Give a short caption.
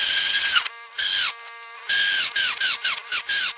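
Pressure washer running with a steady spray hiss and a high motor whine.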